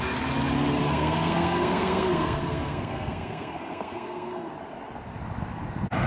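Ford Mustang convertible accelerating away, its engine note rising in pitch and then fading as the car pulls into the distance. Near the end, a loud rush of wind on the microphone.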